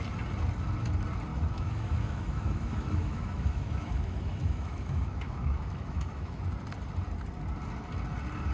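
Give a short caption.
Bicycle being ridden, its tyres rolling over pavement with a steady low rumble, while the noisy bike rattles and clicks.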